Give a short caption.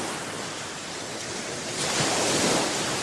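Sea surf.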